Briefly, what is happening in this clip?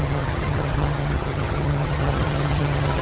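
Ferry under way: its engines run with a steady low drone under the continuous rush of the wake churning behind the stern.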